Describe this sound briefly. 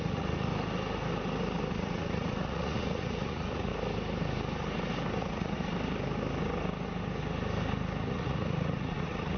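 Airbus H145M helicopter's twin turboshaft engines and rotors running steadily on the ground, a constant turbine whine over the rotor noise.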